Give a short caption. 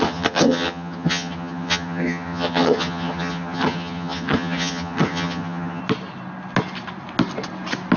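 Basketball dribbled on a hard outdoor court.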